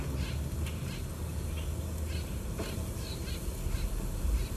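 Burger patties sizzling on a grill, a steady quiet hiss, with a few faint short bird calls and a light tap about three seconds in.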